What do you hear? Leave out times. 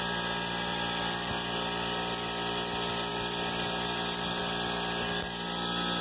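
Air compressor running steadily, driving a venturi vacuum generator with a constant hiss of air as it pulls a vacuum on the oven chamber.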